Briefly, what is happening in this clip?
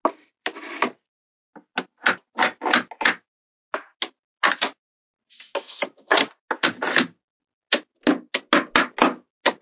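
Small magnetic balls clicking as strips of them are snapped into place: a long irregular run of sharp clicks, with softer rattling between some of them.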